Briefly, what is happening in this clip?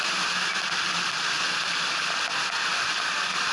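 Water pouring and splashing steadily from the spouts and sprays of a children's water-park play structure, falling close around the camera.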